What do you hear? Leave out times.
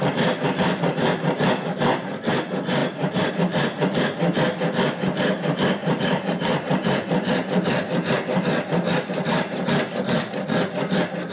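Japanese kataba rip saw cutting 22 mm oak by hand in fast, even strokes.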